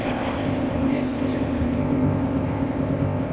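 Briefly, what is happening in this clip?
Steady mechanical hum with a strong low steady tone over a broad rumble, unchanging throughout.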